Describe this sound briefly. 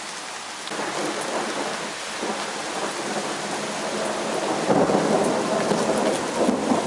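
Steady rain falling during a thunderstorm, with rolls of thunder rumbling.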